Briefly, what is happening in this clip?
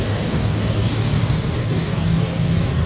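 Steady outdoor background rumble, like distant road traffic.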